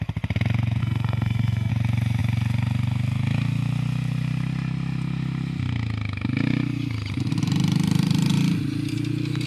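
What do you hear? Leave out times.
Quad bike (ATV) engines running close by.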